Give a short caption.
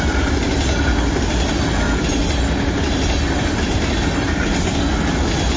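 BNSF freight train of covered grain hopper cars passing close by, with a steady rumble and wheel clatter on the rails.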